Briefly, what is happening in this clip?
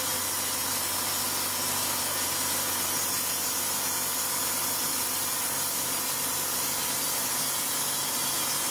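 Portable band sawmill running steadily, its engine and band blade cutting into a large log with a continuous hiss. It grows slightly louder over the stretch.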